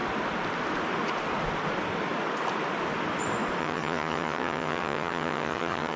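River water rushing in a steady, even wash.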